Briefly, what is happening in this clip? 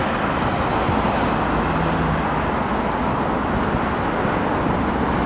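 Twin-engine jet airliner with landing gear down passing low overhead on final approach and moving away toward the runway: a steady, loud broad rush of jet engine noise.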